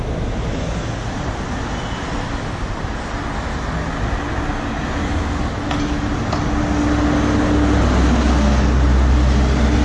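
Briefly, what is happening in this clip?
City street traffic.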